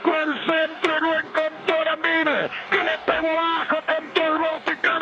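A man speaking quickly and without pause in excited Spanish radio football commentary.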